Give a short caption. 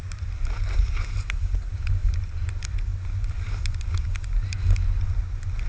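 Wind rumbling on the microphone of a pole-held action camera as a snowboarder rides down through deep powder, with a faint hiss of snow under the board.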